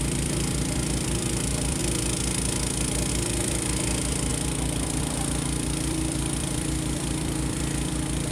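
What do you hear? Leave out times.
Honda HSS1332 two-stage snowblower's single-cylinder engine running steadily under load as it clears snow.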